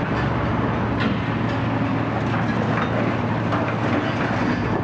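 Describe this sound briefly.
Heavy demolition excavators, a Komatsu PC 800-8 high-reach among them, running steadily, with scattered clanks and crunches as concrete is broken and debris falls.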